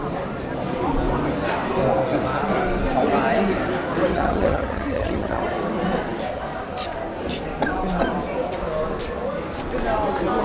berlin, herzbergstraße: dong xuan center, halle - the city, the country & me: dong xuan center, hall 3
soundwalk through hall 3 of the dong xuan center, a vietnamese indoor market with hundreds of shops where you will find everything and anything (food, clothes, shoes, electrical appliance, toys, videos, hairdressers, betting offices, nail and beauty studios, restaurants etc.)
the city, the country & me: march 6, 2011